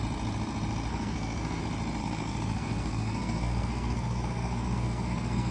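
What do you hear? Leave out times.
Mahindra 585 tractor's diesel engine running steadily while it works the hydraulic tipper that raises a trolley full of soil.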